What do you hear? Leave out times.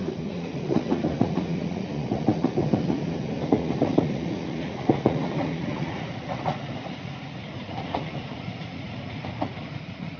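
Thameslink Class 700 electric multiple-unit passenger train passing beneath, its wheels clattering and clicking over the rail joints.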